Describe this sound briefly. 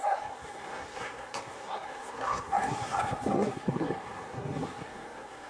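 Indistinct voices of people talking at a distance, in short bursts with pauses, with a few sharp thuds among them.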